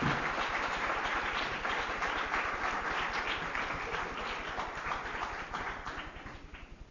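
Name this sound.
applause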